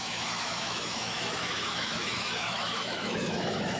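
A car approaching, its engine and tyres growing louder near the end.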